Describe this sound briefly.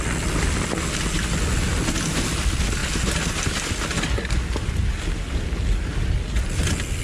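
Mountain bike ridden along a dirt forest trail, heard from a GoPro on the rider or bike: tyre and drivetrain rattle under a heavy low rumble.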